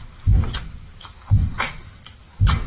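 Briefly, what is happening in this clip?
Close-up mouth sounds of someone eating fried chicken.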